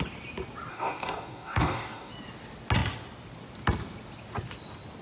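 Basketball bouncing on an asphalt driveway: three sharp bounces, each quicker and quieter than the last, then a faint fourth as the ball settles.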